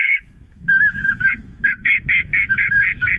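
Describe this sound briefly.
A large flock of waterfowl calling in flight: a rapid, continuous stream of short, overlapping calls.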